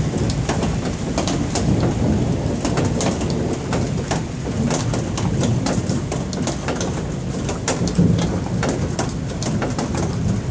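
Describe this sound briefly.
Steady rain with many drops ticking close by.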